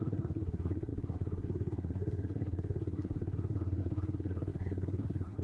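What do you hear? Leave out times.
Sport motorcycle engine running steadily while riding at low speed, a fast even pulsing at constant pitch.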